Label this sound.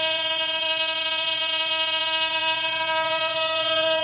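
train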